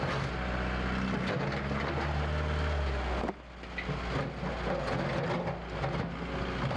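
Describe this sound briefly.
A large engine running steadily.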